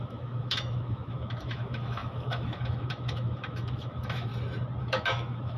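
Scattered small metallic clicks and taps from hands working inside a metal circuit-breaker enclosure, the loudest about half a second in and a few near the end, over a steady low hum.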